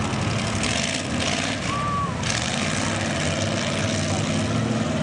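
Dodge mega mud truck's engine running steadily under load as the truck drives through a deep mud hole. A rushing hiss sits over the engine for the first two seconds or so.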